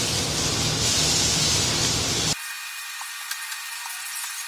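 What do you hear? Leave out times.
Steady rushing hiss of room ventilation.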